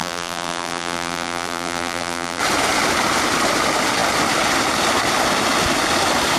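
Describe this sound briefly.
Small waterfall pouring down rock ledges and splashing onto stones in a shallow pool: a steady, even rush of falling water.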